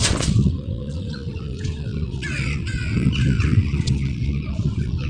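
Cats mating: a long, low, drawn-out yowl that slowly falls in pitch, over a steady low rumble. A few short chirping calls come near the middle.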